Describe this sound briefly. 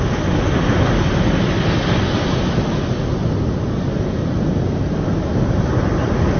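Ocean surf breaking on a sandy beach, a continuous rushing wash of waves, with wind on the microphone adding a low rumble.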